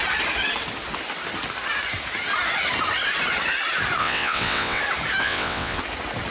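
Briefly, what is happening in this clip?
Birds calling faintly now and then.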